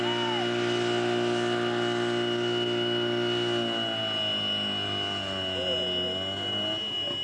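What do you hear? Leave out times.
Fire pump engine running steadily at high revs.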